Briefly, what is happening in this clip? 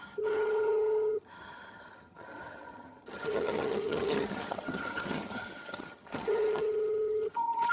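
Telephone ringback tone.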